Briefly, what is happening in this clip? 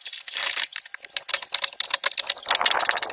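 A small hand-held carving blade paring shavings from a groove in a wooden block.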